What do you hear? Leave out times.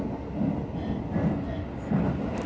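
Aonami Line electric commuter train running at speed, heard inside the carriage: a steady rumble and motor hum.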